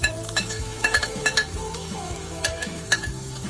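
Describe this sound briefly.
Ginger, garlic and chopped onion sizzling in a little oil in a stainless steel Saladmaster pot, with many sharp clicks and scrapes of a metal utensil against the pot as the onions go in and are stirred.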